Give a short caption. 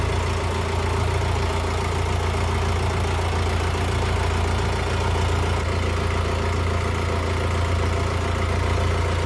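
Isuzu marine turbo-diesel inboard engine, fully overhauled, running steadily at idle, heard close up in the engine compartment.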